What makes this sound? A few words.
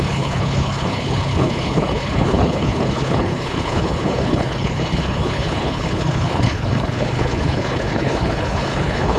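tractor engine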